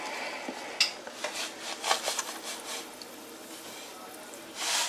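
Salt being added to water in a large steel pot: a sharp clink about a second in, a few faint taps of a spoon or container on the metal, and a brief hiss near the end.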